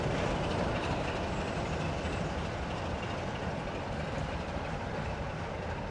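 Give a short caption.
Class 08 diesel shunter and Class 33 diesel locomotive pulling away together, their diesel engines running and fading steadily as they move off down the line.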